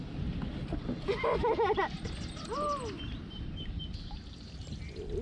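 Wordless human vocal sounds: a wavering, warbling cry about one and a half seconds in and a short 'ooh' about three seconds in, over a steady low rumble.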